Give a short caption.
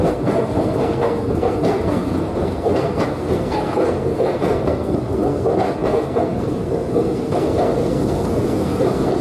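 Kōnan Railway Ōwani Line electric train running, heard from inside the car: steady wheel-and-rail running noise with intermittent clicks as the wheels cross rail joints.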